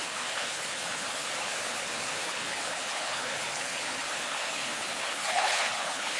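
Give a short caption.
Iveco truck burning: the fire hisses and rushes steadily.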